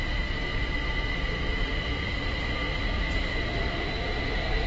from Cultural Center station to Weiwuying Station
Lingya District, Kaohsiung City, Taiwan, May 2014